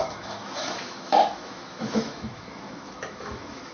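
A sharp knock about a second in, then a few faint clinks as a spatula stirs partly frozen buttermilk and lye in a glass jug.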